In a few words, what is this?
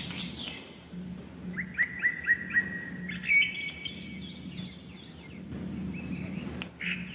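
engine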